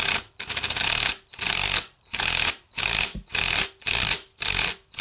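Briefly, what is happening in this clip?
Cordless impact driver run in repeated trigger bursts on the bolts of a 1985 Honda ATC 125M's centrifugal clutch.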